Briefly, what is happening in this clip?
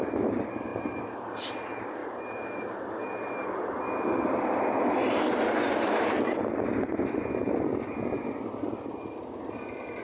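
Traffic passing close by on a road, two vehicles going by with a rush that rises and falls.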